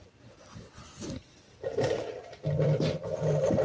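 Phone camera being handled and set in place: faint muffled rustling of shirt fabric against the microphone with a few small knocks, starting about two seconds in after a near-silent stretch.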